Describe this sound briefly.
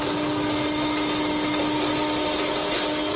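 Bullet mixer grinder's motor running at speed as it grinds dry ginger into powder.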